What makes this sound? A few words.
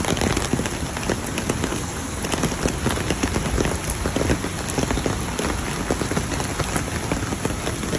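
rain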